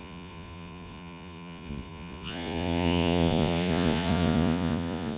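DJI Phantom quadcopter's propellers spinning up with a rising whine about two seconds in, then running steady as it lifts off, the pitch easing slightly near the end.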